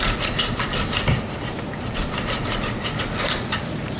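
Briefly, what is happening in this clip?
Spline roller tool pressing spline and pet-resistant screen into the groove of a metal screen-door frame: an uneven rubbing, rasping noise in strokes, with scattered clicks and knocks.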